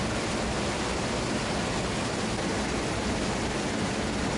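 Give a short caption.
Waterfall: falling water rushing with a steady, unbroken hiss.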